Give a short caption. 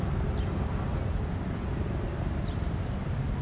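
Outdoor ambience: a steady low rumble throughout.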